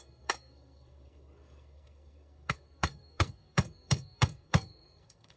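Small ball-peen hammer tapping a new plug into a vintage Johnson outboard carburetor body: sharp metal-on-metal taps with a faint ring. Four taps, a pause of about two seconds, then about seven quicker taps, roughly three a second, seating the plug.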